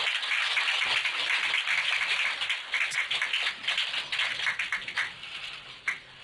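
Audience applause: many hands clapping, dying away about five seconds in, with one last clap a second later.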